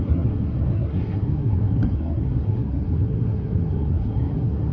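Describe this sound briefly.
Boeing 787-8 jet engines at takeoff thrust, heard from inside the cabin as a steady deep rumble.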